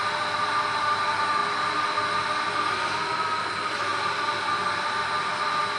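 Small tracked robot's electric drive running: a steady whine of several high tones over a hiss, the pitch shifting slightly about three seconds in.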